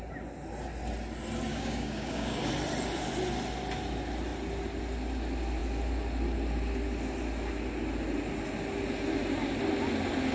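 Motor vehicle engines on a street: a steady low engine rumble that grows louder toward the end as a vehicle approaches.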